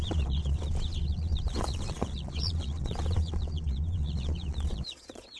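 Day-old brown laying-hen chicks peeping, a dense stream of short high cheeps from a boxful of chicks. A loud low rumble runs under them and stops abruptly about five seconds in.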